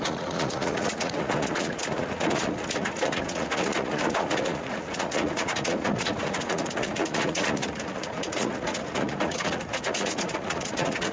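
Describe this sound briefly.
Heavy rain beating on a vehicle's roof and glass, a dense, steady patter of drops.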